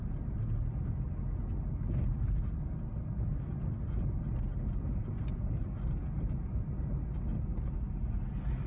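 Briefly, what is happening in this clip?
Car cabin noise while driving slowly: a steady low engine and tyre rumble, with a few short clicks and rattles scattered through it as the car rolls over rough, torn-up road.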